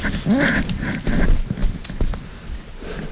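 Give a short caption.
Footsteps crunching through snow and a hiker's heavy breathing in quick repeated breaths, over a constant low rumble on the microphone.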